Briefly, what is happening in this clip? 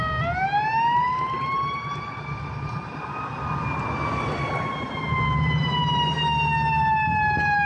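Fire engine responding.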